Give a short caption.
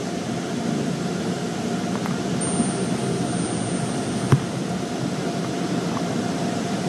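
Steady machinery noise of an automatic tunnel car wash heard from inside the car, with a faint steady hum and a few short clicks.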